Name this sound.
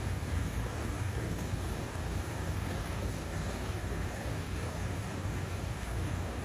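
stream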